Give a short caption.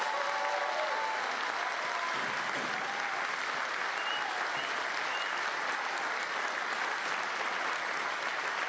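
Audience applauding steadily at length.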